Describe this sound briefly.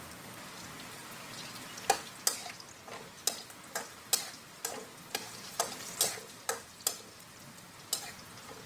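Diced Chinese sausage, fish balls and green beans sizzling in a steel wok while a spatula stir-fries them.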